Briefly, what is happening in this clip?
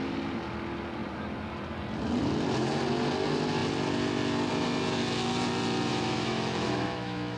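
Two drag-race cars' engines at full throttle, launching and running down the strip, their pitch climbing through the run.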